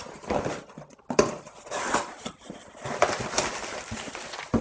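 Cardboard shipping box handled and opened by hand: irregular scraping and rustling of the cardboard flaps, with a few sharp knocks against a stone countertop, the sharpest near the end.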